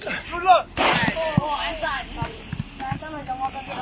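Footballs being struck and caught in a goalkeeper drill: several short, sharp thuds, the sharpest about a second and three-quarters in, over voices in the background.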